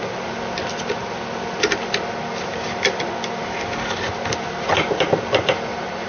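Scattered clicks and cracks as a small bench vise is cranked tighter on a USB power supply's plastic case to split it open, with a tight cluster of sharper cracks about four and a half to five and a half seconds in. The case is tough and resisting the vise.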